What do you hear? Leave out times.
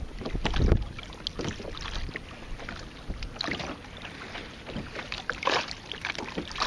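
Wind buffeting the microphone, with small waves slapping and splashing against the hull of a kayak in an irregular pattern.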